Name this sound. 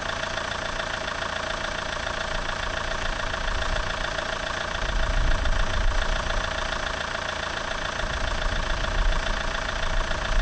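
crossing bell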